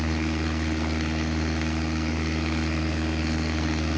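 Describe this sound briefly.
Engine-driven deck water pump running steadily, feeding a high-pressure wash-down hose.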